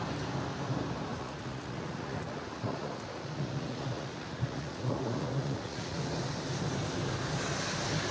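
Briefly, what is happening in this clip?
Heavy rain pouring steadily with rumbles of thunder rising and fading several times.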